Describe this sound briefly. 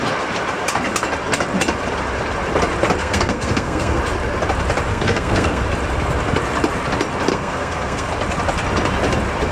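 Miniature railway train running on its narrow-gauge track, heard from a passenger coach: a steady rumble with wheels clattering over the rail joints.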